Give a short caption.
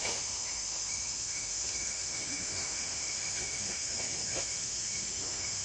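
Insects droning steadily in a high pitch, with a few faint soft clicks and rustles over it.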